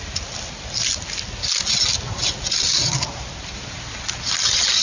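Hand saw cutting through the trunk of a Christmas tree: faint, uneven rasping strokes, becoming quicker and louder near the end.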